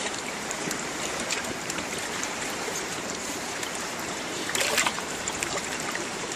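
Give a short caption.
Steady rush of river water around a small boat.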